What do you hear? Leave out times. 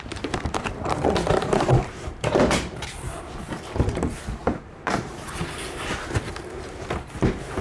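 Cardboard shipping box being opened by hand: flaps pulled open and papers handled, with scattered knocks, rustling and crackling of cardboard and paper.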